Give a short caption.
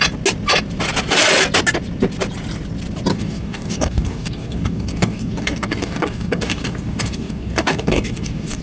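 Steel kitchen utensils clinking and knocking.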